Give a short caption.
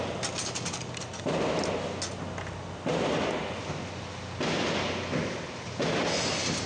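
Hand tools working on a hybrid battery pack's metal casing and brackets: scattered metal clicks and taps.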